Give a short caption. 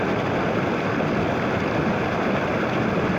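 Shallow stream flowing over a stony bed, its water rushing steadily, heard close to the water surface.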